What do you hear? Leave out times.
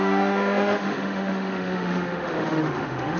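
Rally car engine heard from inside the cabin, accelerating hard up through the gears. The revs climb.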